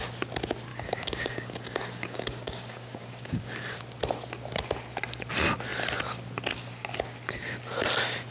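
Hoof nippers crunching and snipping at a horse's overgrown hoof bars, a scattered string of small sharp cracks and clicks as chalky, crumbly horn is pulled loose.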